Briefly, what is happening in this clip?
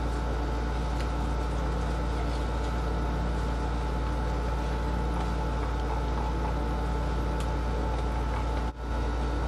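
A steady machine hum with a few held tones.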